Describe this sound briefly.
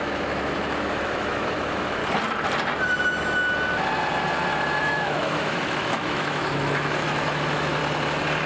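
Compact tractor engine running steadily while it drags a box blade over dirt.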